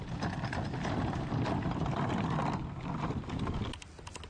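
Collapsible utility wagon loaded with duck decoys rattling and jostling as it is pulled over rough, dry ground, with footsteps; the clatter stops about three and a half seconds in. Two short high chirps follow near the end.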